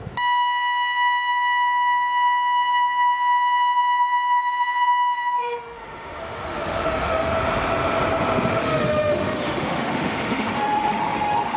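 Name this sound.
passenger train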